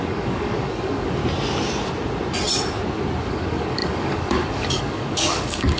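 A few sharp clicks and clinks, like small hard objects knocking together, come in the second half over a low steady hum.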